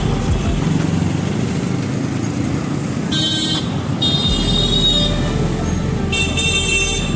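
Urban street traffic with motorcycles and cars running past, and a vehicle horn honking three times in the middle, the second honk the longest.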